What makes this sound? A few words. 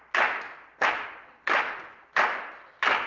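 hand claps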